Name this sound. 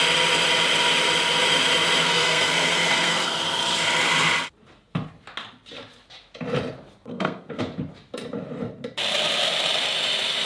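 belt grinder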